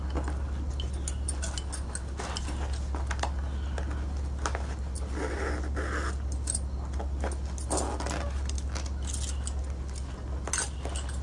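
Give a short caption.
Stacks of bangles on both wrists clinking and jingling in short irregular clicks as the hands pull needle and thread through the fabric, over a steady low hum.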